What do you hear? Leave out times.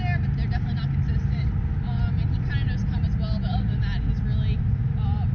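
Outdoor ambience: a steady low rumble throughout, with birds chirping in quick, repeated calls and short pitch glides.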